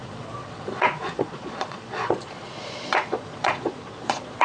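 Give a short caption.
Kitchen knife cutting radishes on a wooden cutting board.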